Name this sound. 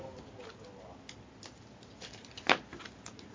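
trading cards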